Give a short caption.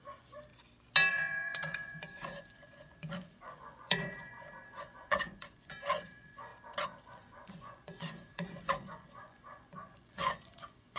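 Wooden utensils scraping and tapping against a nonstick wok as mung bean sprouts are tossed and dry stir-fried without oil, so there is little sizzle. A few sharper knocks, about four, leave the pan ringing briefly.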